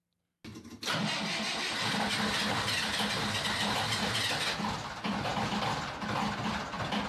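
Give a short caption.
Large diesel generator engine on a cold start, running loud.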